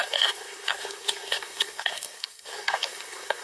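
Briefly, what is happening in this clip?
Fingers digging and raking through loose sawdust beetle bedding in a plastic rearing container: a run of dry rustles, scratches and small crackles.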